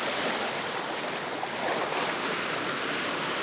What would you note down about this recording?
Plage de Caliete - Javea - Espagne, Ambiance - 2, ZOOM F3 + AKG C451B